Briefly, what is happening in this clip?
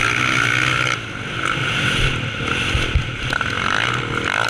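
Dirt bike engine heard on board from a helmet camera on a motocross track, revving up and dropping back again and again through the corners and straights.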